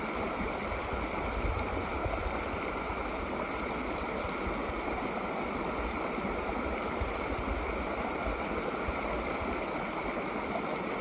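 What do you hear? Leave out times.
Shallow snowmelt mountain creek flowing over rocks: a steady, even rushing and babbling of water.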